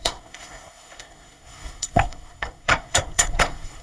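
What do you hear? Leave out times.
Steel hand tool clinking and tapping against the steel shaft and locking ring of a tractor's three-point lift, in a few quick clusters of sharp metallic clicks with short gaps between.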